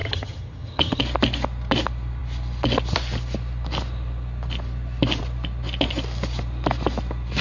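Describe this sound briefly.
Writing by hand on paper: short, irregular scratches and taps of a pen or pencil tip, in scattered clusters.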